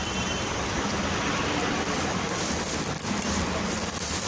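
Ginger-garlic paste, dried curry leaves and asafoetida sizzling in hot oil in a pan, a steady hiss.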